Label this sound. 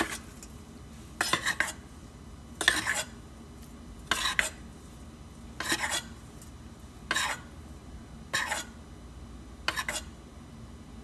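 spoon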